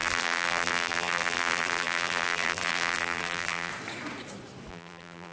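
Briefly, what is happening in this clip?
Crowd applauding in a large arena: dense clapping that holds steady.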